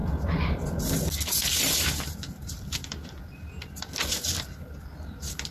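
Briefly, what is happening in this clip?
Handling sounds of pattern drafting on kraft paper: paper rustling and a marker pen and rulers scraping and tapping on it. Scattered short clicks and scrapes are heard.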